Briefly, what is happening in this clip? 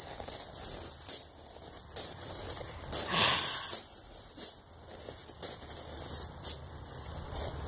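Small feet scuffing and crunching over loose pea gravel, uneven and broken.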